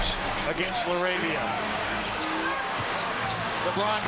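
Low-volume NBA game broadcast audio: a basketball dribbled on a hardwood court, with faint commentator speech over the arena background.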